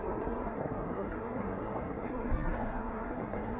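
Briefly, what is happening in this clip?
Airbus A380-800 jet engines at landing power as the airliner flares low over the runway, a steady even jet rumble.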